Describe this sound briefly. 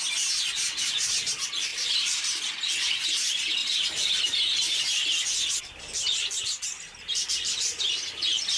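Budgerigars chattering and chirping, many quick overlapping chirps with no break.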